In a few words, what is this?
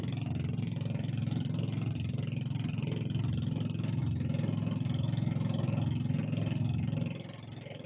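boat engine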